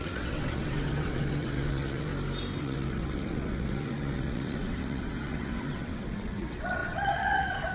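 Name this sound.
rooster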